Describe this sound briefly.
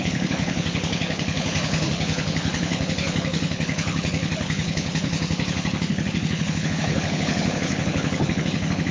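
A small engine running steadily with a low, even hum.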